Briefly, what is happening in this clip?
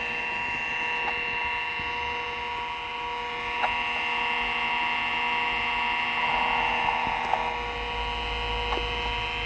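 Seagate ST-4038 MFM hard drive running in an open PC: a steady high whine over the computer's hum.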